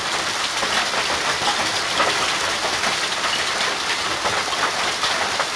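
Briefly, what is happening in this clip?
Hailstorm: hail and rain pelting down steadily, a dense patter of countless small impacts.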